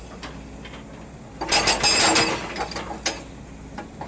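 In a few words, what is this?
hydraulic breaker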